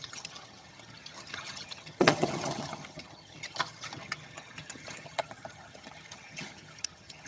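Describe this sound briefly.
Water sloshing and splashing in blue plastic drums as they are handled and lifted.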